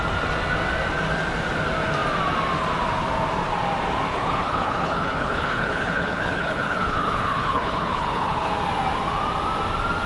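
An emergency siren wailing, its pitch climbing and sinking slowly about once every four to five seconds, over a steady low rumble of boat engines and churning water.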